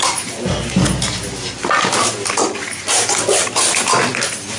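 Stiff paper crinkling and rustling in a string of sharp, irregular crackles as hands fold a small triangular paper firecracker casing and handle loose paper confetti.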